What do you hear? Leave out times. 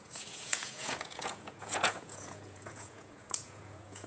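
Handling noise: a sheet of lined paper rustling and being moved, along with the plastic glue gun housing and its wires being handled, in irregular bunches of rustles and small clicks.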